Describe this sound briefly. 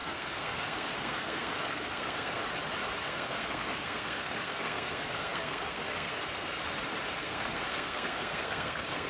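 Steady rushing of water tumbling over creek cascades.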